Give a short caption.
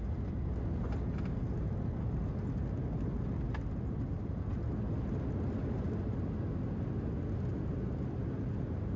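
Loud, steady low rumble of an airliner's engines and airflow heard inside the passenger cabin.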